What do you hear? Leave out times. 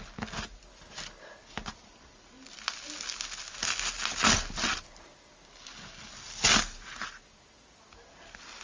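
Crunchy avalanche slime being squished, popped and torn apart by hand: crackling and tearing.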